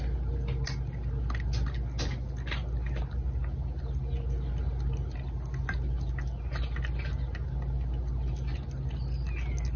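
Feral tabby cat eating wet cat food from a plate, with irregular small clicks and smacks of chewing over a steady low hum.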